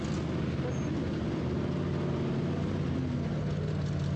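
Chevrolet K5 Blazer's engine running steadily while the truck sits stuck in deep mud.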